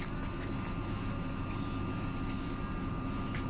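Inside a third-rail electric commuter train carriage: a steady low rumble with a constant high whine over it, and a couple of short clicks.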